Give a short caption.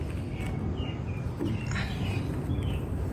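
Small birds chirping in short repeated calls over a steady low outdoor rumble.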